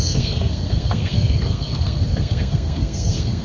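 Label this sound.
rooster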